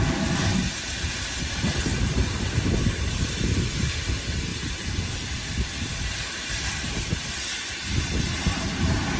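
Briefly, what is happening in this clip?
Steam locomotive letting off steam: a steady hiss over a low rumble.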